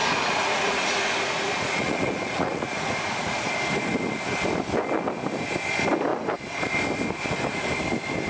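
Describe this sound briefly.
Airbus A320 jet engines whining steadily at taxi power as the airliner taxis and turns onto the runway, a thin high tone over a broad rush, with wind buffeting the camera's built-in microphone.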